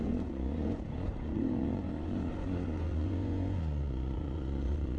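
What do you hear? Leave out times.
Dirt bike engine running under way, its pitch stepping up and down with the throttle and gears.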